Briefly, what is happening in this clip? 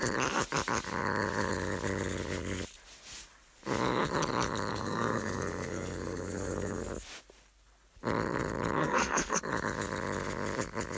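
A cat growling low and steadily during a fight with a rooster, in long stretches broken by sudden short gaps.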